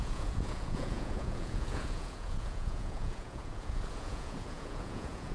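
Sea waves surging and splashing against the boulders of a harbour breakwater, with wind buffeting the microphone and a heavy low rumble over the water noise.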